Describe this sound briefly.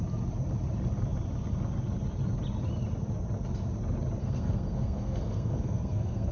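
A boat's motor running steadily with a low, even hum, with a few faint bird chirps over it.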